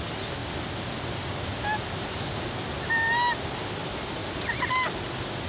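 White-bellied sea eagle honking: a brief call about one and a half seconds in, a longer held call about a second later, and a quick pair of calls near the end.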